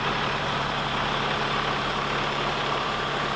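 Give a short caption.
Kubota L3901 compact tractor's three-cylinder diesel engine running steadily while it carries a log on its front loader.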